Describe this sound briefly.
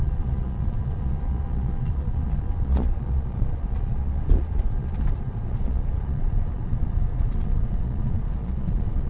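Steady low rumble of a CRJ900 regional jet taxiing, heard from the cockpit: its rear-mounted turbofans at low thrust and the rolling wheels, with faint steady tones on top.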